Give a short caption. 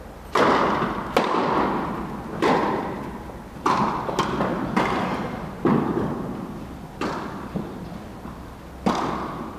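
Tennis rally.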